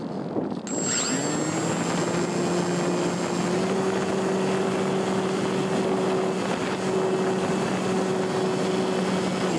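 An RC glider's motor and propeller, heard from the phone on board. After a second or so of air rushing past, the motor switches on with a high whine and a steady propeller hum, running for about nine seconds as the plane climbs away from the water. It cuts off suddenly near the end.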